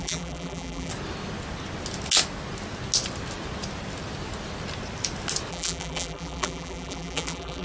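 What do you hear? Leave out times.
Raw shrimp being peeled by hand: scattered small crackles and clicks as the shell is broken and pulled away.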